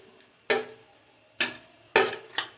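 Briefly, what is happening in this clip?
Metal spatula scraping thick chicken curry off a ceramic plate into a pot of rice.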